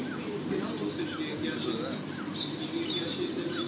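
Insects, crickets, trilling steadily on one high note, with faint short chirps of distant birds and one short sharp sound near the end.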